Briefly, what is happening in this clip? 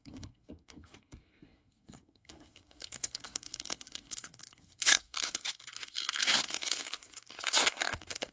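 A foil Pokémon booster pack wrapper being torn open by hand.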